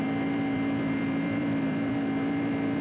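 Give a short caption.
Boeing 747-400's General Electric CF6-80C2 turbofan engines running at climb thrust, heard inside the cabin beside the wing.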